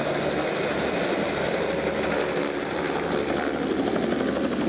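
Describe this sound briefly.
Turbine-powered Hiller helicopter flying low with a long line slung beneath it. The rotor and engine run loud and steady, their pitch bending up and down as it passes by.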